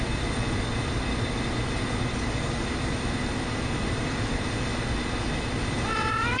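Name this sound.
kitten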